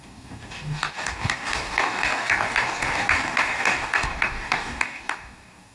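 Audience applauding, with one person's claps close to the microphone standing out as sharp, even claps at about four a second. It starts about half a second in and dies away about five seconds in.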